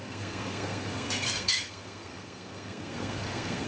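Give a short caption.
Butcher's steel cleaver and knife being handled on a wooden chopping block, giving sharp metallic clinks.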